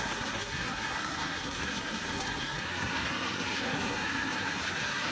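60 hp Johnson outboard motor running steadily, a little louder about two and a half seconds in.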